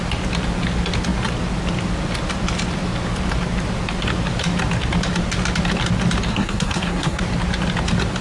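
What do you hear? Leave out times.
Typing on a computer keyboard.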